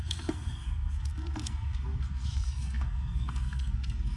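King crab shells and legs being handled and picked apart by hand, giving a few short sharp clicks over a steady low rumble.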